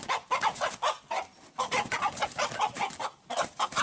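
A domestic hen giving rapid, short squawks and clucks of alarm as it is caught and struggles.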